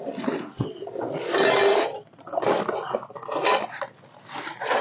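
Camping gear being handled, clattering and rustling in about five short bursts with small clinks, the loudest about two seconds in.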